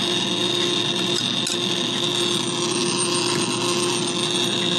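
Edison Model D phonograph spring motor running on its wound spring, a steady whir from the spinning governor and gear train with a few light clicks. It runs smoothly after its cleaning and the repair of a cracked pinion, a pretty good running motor.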